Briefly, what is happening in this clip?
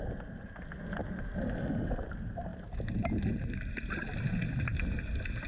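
Underwater water noise heard through a diver's camera housing: rushing and gurgling water as a spearfisher moves.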